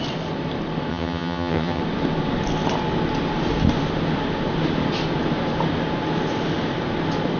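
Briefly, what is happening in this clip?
A fork and spatula scraping and clicking against a metal sheet pan as roasted Brussels sprouts and squash are lifted off it. A few sharp clicks stand out over a steady background hiss.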